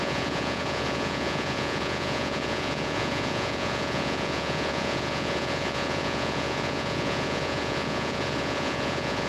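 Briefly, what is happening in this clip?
Crop sprayer's engine running steadily at a constant speed: a dense, even drone with a few steady humming tones on top, unchanging throughout.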